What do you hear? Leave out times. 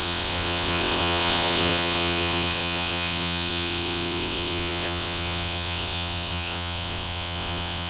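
E-flite Blade 400 electric RC helicopter spooling up from rest.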